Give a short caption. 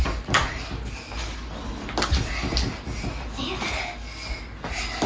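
A child skipping rope on carpet: soft, muffled thuds of feet landing and the rope striking the floor, with a few sharper clicks.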